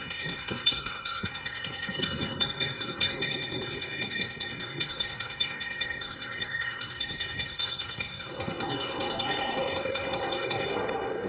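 Railroad grade crossing bells ringing in a fast, steady rhythm while the crossing gates lower, stopping shortly before the end. From about eight seconds in, an approaching locomotive's horn sounds a held chord of several notes.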